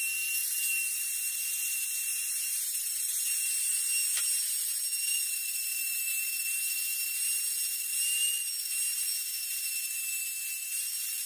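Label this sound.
rotary tool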